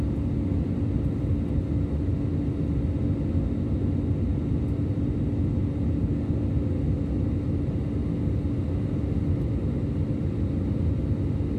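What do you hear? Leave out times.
Airbus A320-200 cabin noise in the climb after takeoff: the engines and airflow make a steady low drone, with a constant hum running through it.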